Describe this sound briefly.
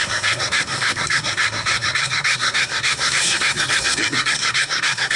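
Rottweilers panting hard with their mouths open, a quick, even rhythm of breaths.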